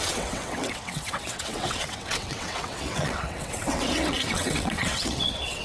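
Puppies and adult dogs play-fighting on gravel: faint, scattered scuffles and small dog noises.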